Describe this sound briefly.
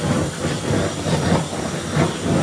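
Large handheld gas blowtorch running with a steady hissing flame as it scorches the meringue coating of a cake, the flame flickering as it plays over the surface.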